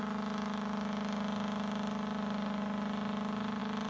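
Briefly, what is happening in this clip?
Ford 6.0 Powerstroke V8 turbo-diesel held on the rev limiter during a burnout, running loud at a steady high pitch.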